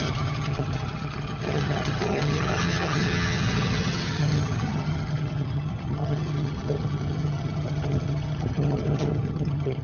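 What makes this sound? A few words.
outboard motor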